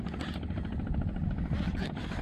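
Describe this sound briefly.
Wind buffeting the microphone in a steady low rumble.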